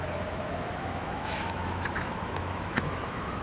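A distant wailing siren, its pitch slowly falling and then rising again, over faint outdoor background, with a few light clicks about one and a half and two and a half seconds in.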